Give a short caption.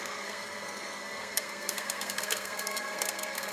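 Endever Sigma 95 slow auger juicer's motor running steadily with a whine as the auger crushes pomegranate.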